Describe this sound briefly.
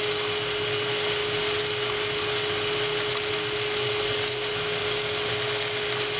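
Handheld cyclonic vacuum cleaner running steadily: an even rush of air with a constant motor hum and a faint high whine over it, no change in speed.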